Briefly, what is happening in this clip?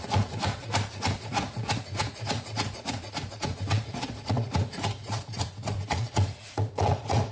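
Kitchen knife chopping tomatoes on a wooden cutting board.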